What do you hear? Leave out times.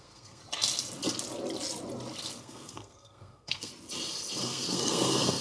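Water running from a newly installed pull-down faucet's sprayer head into a stainless steel sink's drain, as the new supply lines are bled.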